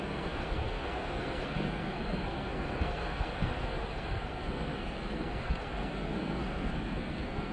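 Jeep Gladiator pickup driving off-road: a steady rumble of engine and tyres, with a few brief low thumps.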